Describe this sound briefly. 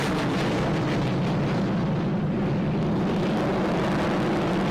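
Jet noise from a U-2S Dragon Lady's single General Electric F118 turbofan as the plane flies away after passing overhead.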